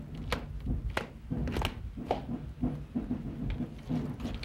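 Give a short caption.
Soldiers' boots striking stone paving in a stamping parade march.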